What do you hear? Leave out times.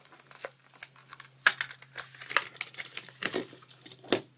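Clear plastic blister of a carded Matchbox die-cast car being pried and peeled off its cardboard backing by hand: irregular crinkling of the plastic with sharp crackles and snaps.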